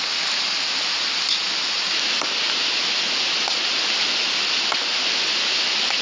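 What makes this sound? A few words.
rain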